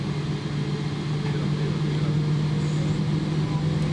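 Cabin noise of a Boeing 777-300ER's GE90 engines heard through the fuselage as the airliner taxis: a steady low hum with a faint tone that slowly rises in pitch, growing a little louder after about a second and a half.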